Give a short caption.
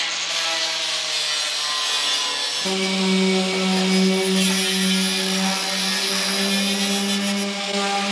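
Electric angle grinder running and grinding on steel.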